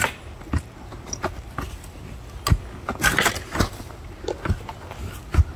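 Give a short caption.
Long-handled digging tools chopping and scraping in hard, root-filled dirt: irregular thuds and scrapes with a few sharper strikes.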